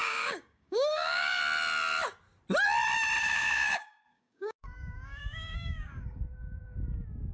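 Tortoiseshell cat meowing loudly: three long, drawn-out calls, each rising in pitch and then held, with short pauses between. Near the end a quieter, wavering cat call comes over a low background rumble.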